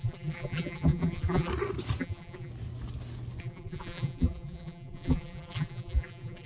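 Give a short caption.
French bulldog puppies scuffling and eating kibble from metal bowls on a hardwood floor.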